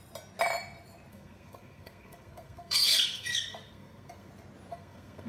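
Rose-ringed parakeet giving two loud, harsh squawks in quick succession, each sliding steeply down in pitch, a little past the middle. About half a second in, a steel tumbler clinks once on the tiled floor.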